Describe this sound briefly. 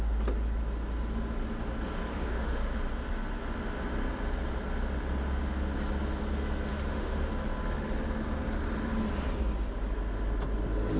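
Car being driven, heard from inside behind the windshield.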